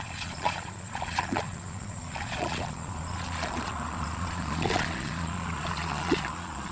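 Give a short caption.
Hands splashing and sloshing in shallow muddy water in short irregular splashes, groping through the mud for fish.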